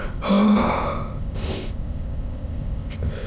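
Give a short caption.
A man crying: short, broken sobs and gasping breaths.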